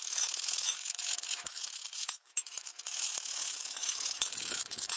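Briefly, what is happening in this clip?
Screwdriver scraping caked grass off the underside of a Husqvarna walk-behind mower deck and off its steel blades: scratchy metal-on-metal scraping with many quick clicks and taps.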